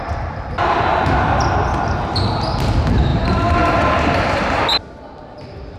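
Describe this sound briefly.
Futsal being played on an indoor court in a large hall: players shouting, the ball being kicked with sharp knocks, and short high squeaks of shoes on the court floor.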